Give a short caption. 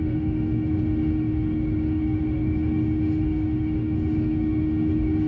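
Jet airliner's engines and airflow heard inside the cabin during the climb after takeoff: a loud, steady rumble with a strong steady hum and a fainter high whine.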